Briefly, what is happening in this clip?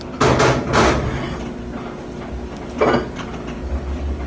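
Several short knocks and clatters, as of small objects being handled.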